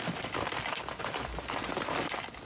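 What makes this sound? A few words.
plastic bag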